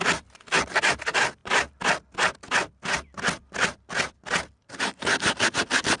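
Sandpaper rubbed by hand on foam in quick back-and-forth strokes, each a short scratchy rasp, about three to four a second, getting faster near the end.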